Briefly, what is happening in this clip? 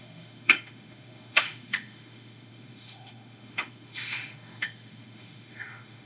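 Scattered sharp clicks and knocks from an honor guard posting the colors: flagstaffs set into metal floor stands and ceremonial rifles handled.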